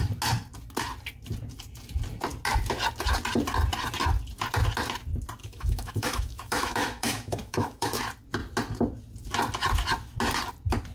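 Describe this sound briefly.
Metal spoon clinking and scraping against a ceramic bowl in quick, irregular strokes as softened butter is mashed together with herbs and spices, with a couple of short pauses.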